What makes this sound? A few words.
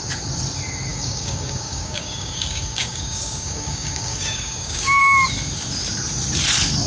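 insects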